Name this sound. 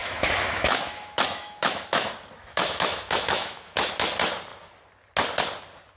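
pistol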